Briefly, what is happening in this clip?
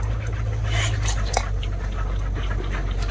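Several dogs panting softly, with scattered short breaths and small clicks.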